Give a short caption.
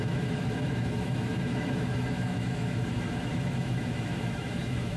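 Boeing 737-800's CFM56-7B turbofan engines heard from inside the passenger cabin at low taxi power.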